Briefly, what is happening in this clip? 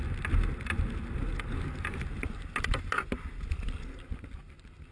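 Skis running over snow, a steady hiss with a low rumble and scattered sharp clicks and knocks.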